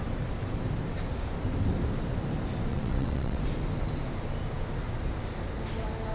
碧潭路, Xindian Dist., New Taipei City - Next to the restaurant
Next to the restaurant, Sound of thunder, traffic sound